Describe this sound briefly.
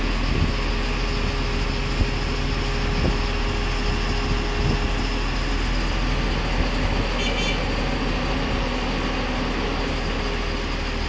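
Construction-site machinery running steadily.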